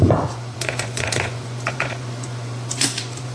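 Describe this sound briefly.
Light clicks, taps and scrapes of a measuring spoon against a glass jar and mixing bowl as heaping tablespoons of cocoa powder are scooped out.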